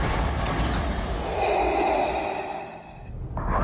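Darth Vader's mechanical respirator breathing from the trailer soundtrack: one slow breath about halfway through, then a short drop to near quiet before the next one begins near the end.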